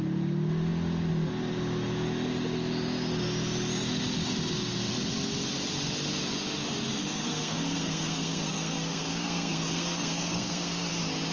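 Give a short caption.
Turbocharged Light Super Stock pulling tractor engine running flat out under load as it drags the weight-transfer sled down the track.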